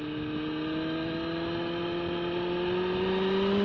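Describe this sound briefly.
Motorcycle engine heard from on board while riding hard.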